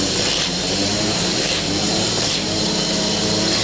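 Several speedway bikes' 500 cc single-cylinder methanol engines revving at the starting tape, their overlapping notes rising and falling as the riders blip the throttles before the start.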